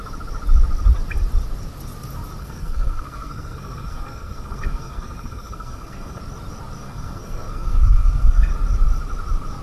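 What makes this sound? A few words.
cricket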